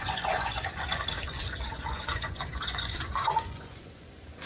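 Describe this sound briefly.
Water sloshing and splashing as a partly frozen water bottle is emptied into a pot, in several uneven pours, with sharp clicks and knocks from chunks of ice.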